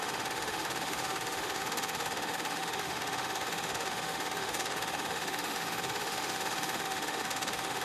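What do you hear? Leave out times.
Steady mechanical whirr and clatter with a constant high whine, unchanging throughout.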